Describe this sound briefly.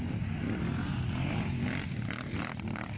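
ATV engines revving up and down over and over.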